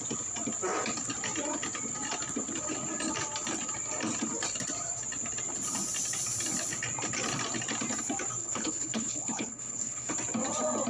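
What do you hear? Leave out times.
A rabbit chewing dry pellets: quick, irregular crunching clicks. A steady high-pitched whine runs underneath.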